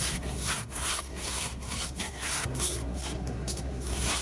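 Plastic ice scraper scraping frost off a car windshield in short repeated strokes, about two a second.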